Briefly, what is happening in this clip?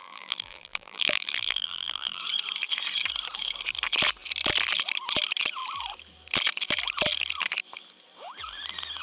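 Underwater crackling and clicking picked up through a submerged action camera's housing: dense irregular ticks and crackles over a steady high hiss, with a few soft low knocks.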